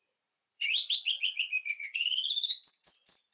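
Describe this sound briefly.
Orange-headed thrush (anis merah) singing loudly in bursts of rapid whistled notes that glide up and down.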